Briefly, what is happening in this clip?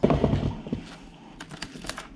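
Plastic cling film crinkling and crackling in irregular bursts as it is pulled from an acrylic wrap dispenser, cut with the slide cutter and pressed over a bowl.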